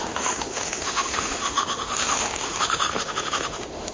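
Toothbrushes scrubbing teeth, with quick, faint back-and-forth bristle strokes from two people brushing.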